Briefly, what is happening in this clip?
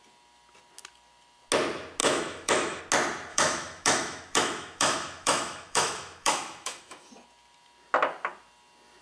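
A hammer striking the head of a harpsichord tuning hammer, used as a punch to drive a lead key weight out of a wooden key.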